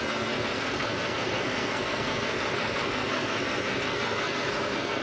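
2020 GMC 2500HD's 6.6-litre Duramax V8 turbo-diesel idling steadily, heard close up from beneath the truck, running normally just after a fuel filter change and priming.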